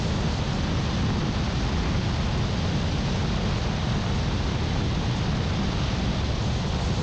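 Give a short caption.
Helicopter in flight: a loud, steady, even roar with no changes in pitch and no breaks.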